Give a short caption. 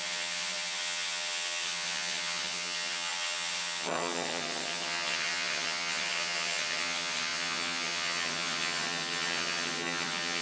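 Fimaksan Fi.120 tandem band saw running steadily with a constant hum, sawing a log fed through on the Fi.130 hydraulic carriage.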